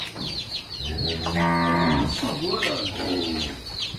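A cow moos once, a low call about a second long starting about a second in, over the continual high, rapid peeping of a hen's chicks.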